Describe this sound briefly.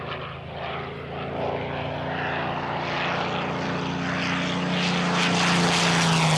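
Supermarine Spitfire Mk IX's Rolls-Royce Merlin V12 engine growing steadily louder as it comes in on a low pass.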